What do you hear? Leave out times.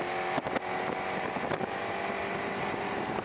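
Lightning electric car driving at speed, heard from its open cockpit.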